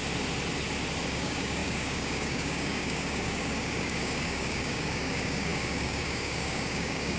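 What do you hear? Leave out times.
Interior of a double-decker bus heard from the upper deck: a steady air-conditioning and engine hum while it stands.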